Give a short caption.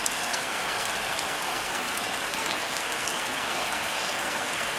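Steady rain falling: a dense, even hiss with scattered sharp drop ticks, growing slightly louder.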